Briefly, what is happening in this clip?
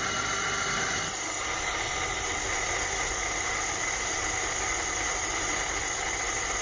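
A small motor running steadily, a constant whine over a hiss.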